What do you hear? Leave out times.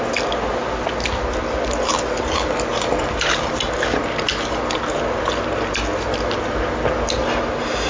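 Close-up mouth sounds of a person eating buttered mussels with his hands.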